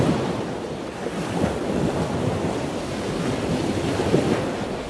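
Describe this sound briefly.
Ocean surf: waves rolling in one after another.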